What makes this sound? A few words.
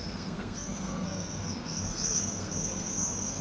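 bird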